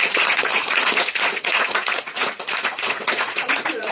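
Audience applauding with many rapid hand claps, the applause gradually fading away.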